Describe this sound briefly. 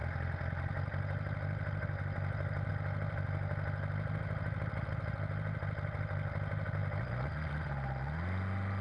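1978 Honda GoldWing's flat-four engine running under way, with heavy wind and road noise.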